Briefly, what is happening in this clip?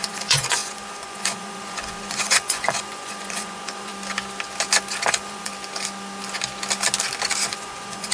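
Hand leatherwork: scattered small clicks and metallic clinks of saddle needles and small tongs, with thread drawn through the stitched leather edge, over a faint steady hum.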